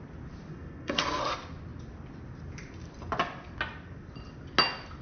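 A chef's knife scraping chopped cilantro into a small glass bowl, heard as a short scrape about a second in. Then come a few light clinks and taps of small glass bowls on a countertop, one near the end ringing briefly.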